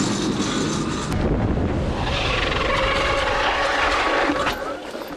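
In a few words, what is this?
wind noise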